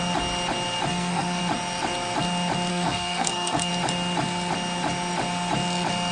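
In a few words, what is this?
3D printer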